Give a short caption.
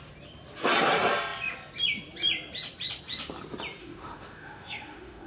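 Birds around a village yard.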